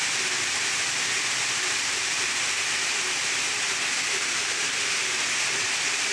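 Heavy rain pouring down, a steady, loud hiss.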